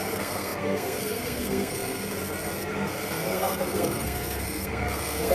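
Laser marking machine running as it engraves anodised aluminium bird leg rings: a steady mechanical hum and hiss, with a few louder irregular sounds near the end.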